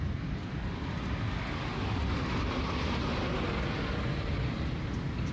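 Rumble of a passing vehicle, swelling about two seconds in and fading again.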